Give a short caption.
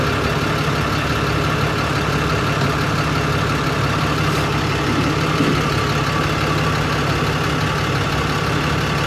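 Tow truck's engine idling steadily.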